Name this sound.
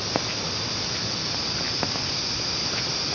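stream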